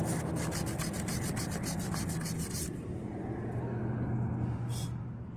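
Rapid, rhythmic rasping, about ten strokes a second, over a steady low hum. The rasping stops about two and a half seconds in, and two short, sharp sounds follow near the end.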